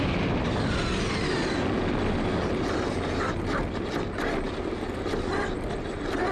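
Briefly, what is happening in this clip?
Onboard sound of a Traxxas E-Revo 2.0 electric RC monster truck running fast over city pavement. The motor and gears whine, rising and falling in pitch as it speeds up and slows down, over tyre rumble and frequent rattling clicks.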